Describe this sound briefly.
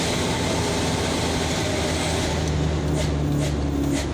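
Truck engine running under way, heard from inside the cab with road noise. The engine note shifts up and down a few times as the truck drives on.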